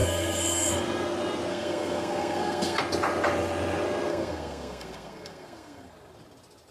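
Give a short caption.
Skid steer's engine running steadily, with a few sharp metal clanks and a brief high whine.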